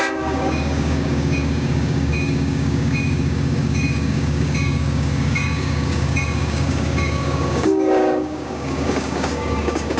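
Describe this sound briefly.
Long Island Rail Road diesel-hauled passenger train approaching and passing: a steady locomotive engine hum with a bell ringing over and over.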